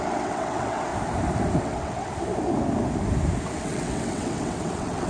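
Sea surf: small waves breaking and washing up a sandy beach, a steady rushing wash, with wind buffeting the microphone.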